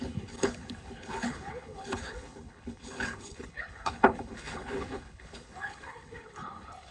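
A quiet stretch of light clicks and taps from eating utensils and dishes, with faint, low voices in the background.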